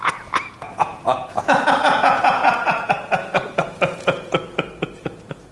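A man laughing heartily, a long run of rhythmic "ha" pulses about four a second, loudest about two seconds in and fading out toward the end.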